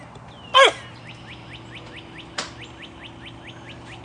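Newfoundland puppy giving a single short bark about a second in, falling sharply in pitch. Behind it runs a faint, rapid series of high chirps, about five a second.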